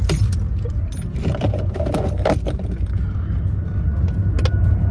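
Car keys jangling and a few sharp clicks as the ignition key of a 1981 Mercedes 240D is handled and turned to the on position, the loudest click about two and a half seconds in, over a low steady hum. The engine is not yet cranking.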